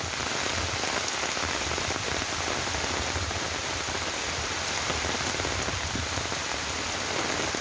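Heavy rain pouring steadily onto dense forest foliage and a trail, a loud, even hiss that holds without a break.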